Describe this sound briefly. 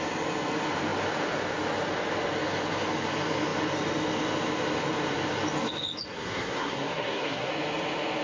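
Drill press running and boring holes into an oak board, with a dust-extraction vacuum drawing at the bit.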